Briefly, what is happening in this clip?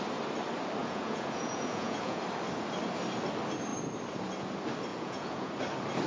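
Hong Kong double-decker tram running on its rails, a steady rumble of wheels and motor.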